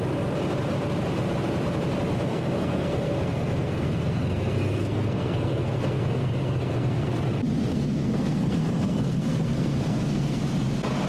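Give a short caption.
Floatplane's piston engine and propeller heard from inside the cabin, running loud and steady, its pitch shifting in steps several times as the power changes while the plane runs across the lake on its floats.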